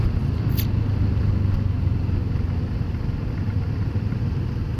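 Motorcycle engine running steadily at road speed, with a low, even rumble and wind and road noise, heard from a camera mounted on the bike's handlebars.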